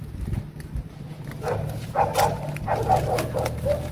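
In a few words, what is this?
animal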